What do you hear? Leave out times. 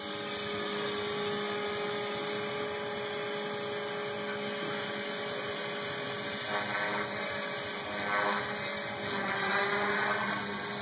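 Align T-Rex 500 flybarless electric RC helicopter spooling up.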